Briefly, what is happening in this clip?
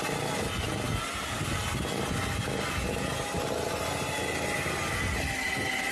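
Electric hand mixer running, its beaters working cookie dough in a stainless steel bowl.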